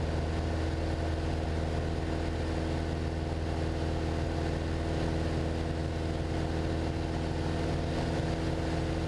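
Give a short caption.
Piper Archer II's four-cylinder Lycoming engine and propeller droning steadily in cruise, heard inside the cockpit as a deep, even hum.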